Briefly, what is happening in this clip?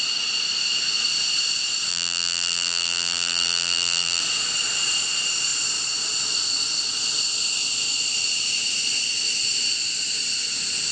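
McDonnell Douglas F-15 Eagle taxiing past, its twin turbofan engines giving a steady high whine in several tones.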